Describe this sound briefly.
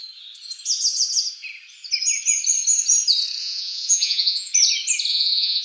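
A dense chorus of high chirping and trilling animal calls, swelling and fading in waves.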